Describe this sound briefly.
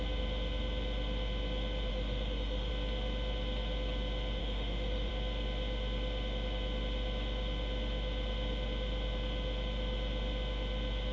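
Steady electrical hum with a high whine and a hiss, unchanging in level.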